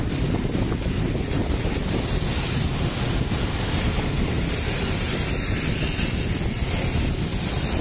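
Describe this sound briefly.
Steady wind buffeting the microphone of a bike-mounted camera while riding a mountain bike along a road, mixed with tyre and road noise.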